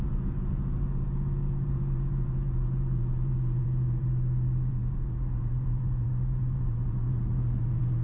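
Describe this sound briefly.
Dodge Charger Daytona 392's 6.4-litre HEMI V8 cruising at light throttle, heard from inside the cabin as a steady low drone over road noise.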